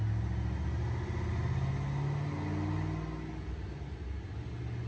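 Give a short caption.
2006 Mustang GT's Whipple-supercharged 4.6 L three-valve V8 making a dyno pull on a Dynojet chassis dyno.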